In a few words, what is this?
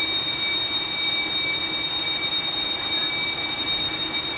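train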